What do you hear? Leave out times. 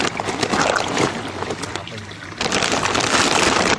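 Plastic bag lining a basin of water crinkling and rustling as hands shift large live carp about in it, with water sloshing.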